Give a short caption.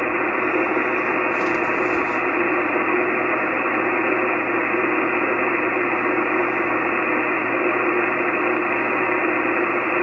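Icom HF transceiver tuned to 3.795 MHz on the 80-metre band, its speaker giving a steady, even hiss of band noise and static with no voice on the frequency. The hiss is dull, with no treble, and faint steady whistles sit in it.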